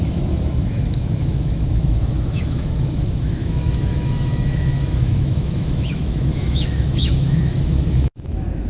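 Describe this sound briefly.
Birds chirping and calling on and off over a steady low background rumble.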